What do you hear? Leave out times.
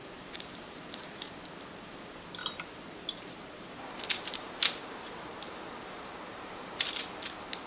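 Scattered light clicks, taps and crunches of small objects being handled.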